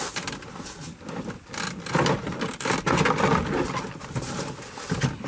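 A 2005 Duramax pickup's plastic interior door panel being pushed and knocked back onto the door by hand, with a run of short knocks and rattles from the trim and its clips. The loudest knocks come about two to three and a half seconds in.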